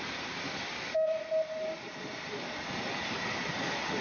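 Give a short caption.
Steam locomotive No. 52322, a Lancashire & Yorkshire Railway 0-6-0, moving on the line.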